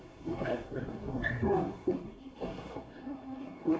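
JR 701-series electric train car coming to a stop: irregular clunks and knocks from the car, with a few short squeals as the brakes bring it to a halt.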